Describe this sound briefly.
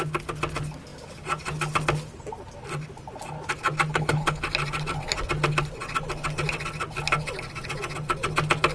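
Hand chisel paring wood, a crackly scraping made of rapid fine ticks as the edge slices shavings, in a series of strokes with brief pauses.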